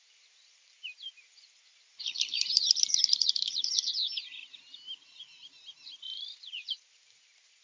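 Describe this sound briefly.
Birds chirping: bursts of short, quickly repeated arched chirps.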